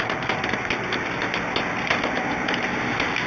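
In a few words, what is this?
clicks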